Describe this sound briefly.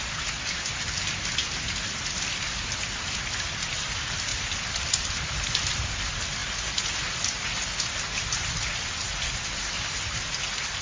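Steady, continuous rain: a dense patter of many separate drops ticking, with a low steady rumble underneath.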